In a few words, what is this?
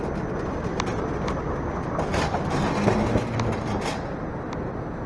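luggage trolley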